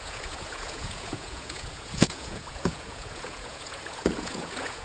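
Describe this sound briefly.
Canoe moving down a shallow, rippling stream: water washing along the hull, wind rumbling on the microphone, and about six sharp knocks on the boat.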